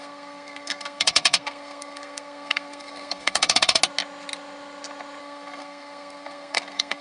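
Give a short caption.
Clicks and clinks of a screwdriver and the loosened metal parts of a Stanley No. 5 hand plane being taken apart and laid on a wooden bench.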